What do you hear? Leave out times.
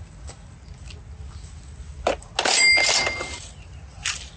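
Hard plastic Orbeez containers handled and rustled.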